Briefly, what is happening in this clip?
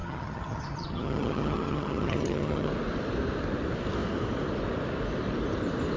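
River water rushing over a shallow stony run close to the microphone: a steady rush with a few small splashes.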